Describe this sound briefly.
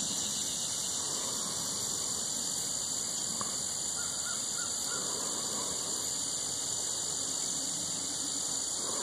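A steady, high-pitched chorus of insects.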